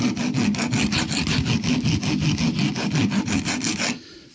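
Wood rasp shaping the edge of a plywood saw handle in fast, rhythmic scraping strokes. The strokes stop about four seconds in.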